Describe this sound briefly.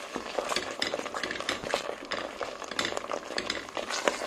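Wooden spoon stirring and scraping thick quince paste around a cooking pot, with many irregular soft clicks and scrapes. The paste is being cooked down over low heat, its syrup already gone.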